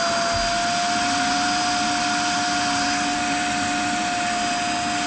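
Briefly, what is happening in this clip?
STARQ 1000 W wet and dry vacuum cleaner running, its clear plastic upholstery nozzle drawn over a car's fabric headliner.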